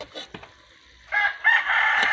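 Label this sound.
rooster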